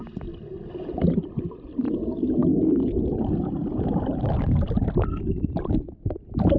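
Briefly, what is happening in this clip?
Gurgling, sloshing water with repeated splashes, heard close and muffled as when the microphone is at or under the water's surface.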